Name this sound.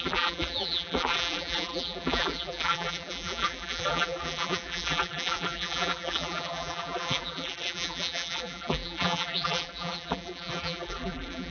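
knife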